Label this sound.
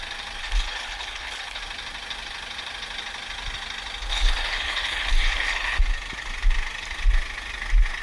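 truck engine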